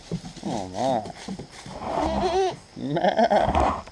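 Nanny goats bleating: three bleats with a wavering pitch, the last one the loudest.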